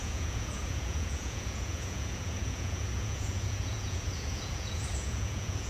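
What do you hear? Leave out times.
Summer forest ambience: a steady high-pitched insect chorus, with scattered short, high bird chirps over a low steady rumble.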